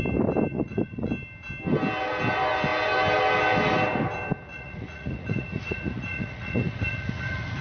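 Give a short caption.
Norfolk Southern freight train approaching a grade crossing.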